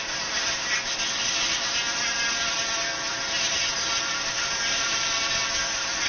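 Handheld rotary carving tool spinning a 1/2-inch by 2-inch sanding drum against wood, with a shop vacuum drawing air through the dust-collection hose at the bit: a steady whine over a rushing hiss. The hiss drops for about a second near the end.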